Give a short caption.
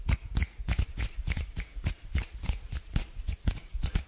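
Fast hand sounds on a close microphone: fingers and palms rubbing and fluttering.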